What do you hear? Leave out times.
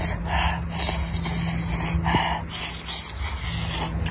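Close-up mukbang eating sounds: a man chewing a mouthful of scallop and noodles.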